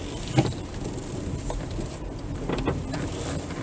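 Car rolling slowly over a rough, broken lane, heard from inside the cabin: a steady low engine and road rumble with a few sharp knocks from the tyres and suspension, the loudest about half a second in.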